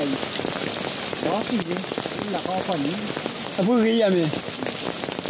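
Rain falling, with many sharp drops striking close by over a steady hiss, while people talk; one voice calls out loudly about three and a half seconds in.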